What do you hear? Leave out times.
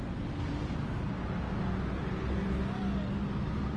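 Steady road traffic noise from passing cars and motorbikes.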